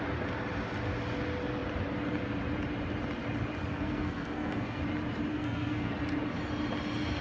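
Steady background din of a large railway station hall: a constant hum with two steady tones over an even wash of noise.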